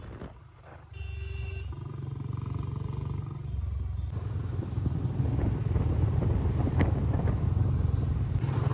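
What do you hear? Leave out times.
Motorcycle engine and exhaust running under way, a deep steady low exhaust note from a big aftermarket silencer fitted to the bike.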